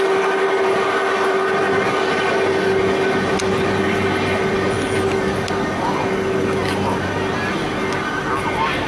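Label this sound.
jet engine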